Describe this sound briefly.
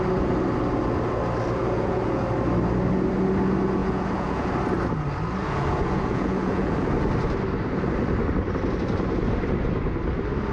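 Cat D5K bulldozer's four-cylinder Cat C4.4 diesel engine running steadily under load as the blade pushes dirt, its note shifting slightly a few times as the load changes.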